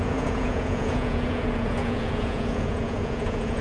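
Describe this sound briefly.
A road vehicle on the move.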